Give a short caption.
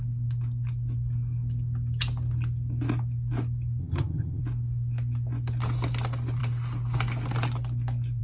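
Close-mouthed crunching and chewing of thick, hard Cheetos pretzels: a long run of crisp crunches with a few sharper cracks, over a steady low hum.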